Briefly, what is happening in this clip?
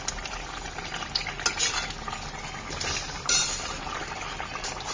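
Thick curry simmering and bubbling in an iron kadai, while a steel ladle stirs it, clinking and scraping against the pan again and again.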